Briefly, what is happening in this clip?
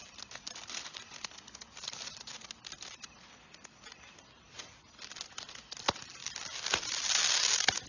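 Brothers Pyrotechnics 'Praise The Sky' fountain/Roman candle firework: the fountain hisses with dense crackling for most of the time.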